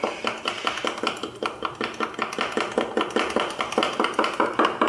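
Metal bar spoon stirring milk tea in a shaker cup, clinking against the cup's sides in a quick, steady rhythm of about six strikes a second.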